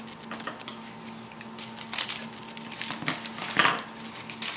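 Paper wrapper crinkling and rustling in short bursts as it is unfolded from around a puff pastry sheet, loudest a little before the end, over a steady low hum.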